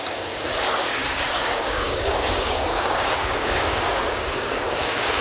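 Jet noise from a Cessna A-37B Dragonfly's twin General Electric J85 turbojets: a loud, even rush that grows deeper about one and a half seconds in, then cuts off suddenly near the end.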